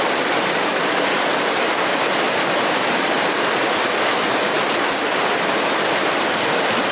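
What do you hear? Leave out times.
Fast-flowing river rushing over rocks in shallow rapids, a steady full rush of water with no breaks.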